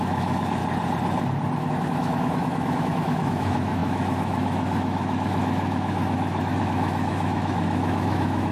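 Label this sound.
boat engine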